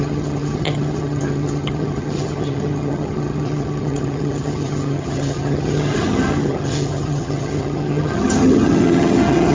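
A bus engine heard from inside the cabin, running at a steady idle hum and then revving up about two-thirds of the way in. Its note rises and grows louder as the bus accelerates away, and a thin whine joins near the end.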